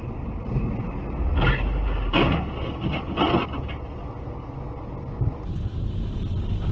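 Dashcam recording of road and engine noise heard from inside a moving vehicle, with a cluster of loud knocks and clatter about one and a half to three and a half seconds in.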